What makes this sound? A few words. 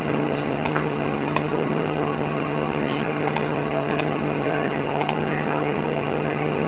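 computer mouse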